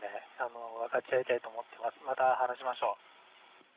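Speech over a narrow-band radio link, stopping about three seconds in and leaving a faint line hiss.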